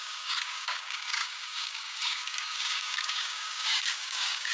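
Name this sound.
horse hooves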